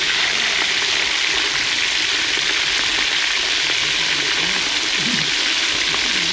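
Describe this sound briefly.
Thick fish steaks deep-frying in a wok of hot oil, a loud, steady sizzle, as a metal spatula turns them.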